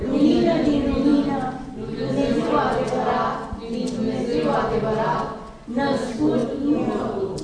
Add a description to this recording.
Excerpt from Sunday prayer, village church, Candesti Vale